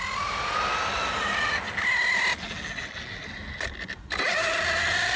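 Arrma Kraton BLX brushless electric RC monster truck on 6S power whining as it drives across grass, the motor pitch rising and falling with the throttle. The sound breaks off abruptly twice near the middle, where short clips are cut together.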